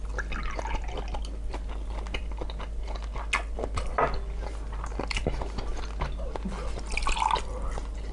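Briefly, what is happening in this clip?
A person chewing food.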